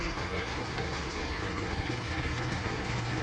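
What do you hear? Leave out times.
Dodge Power Wagon W300 truck engine running steadily while pulling a heavier W400 truck.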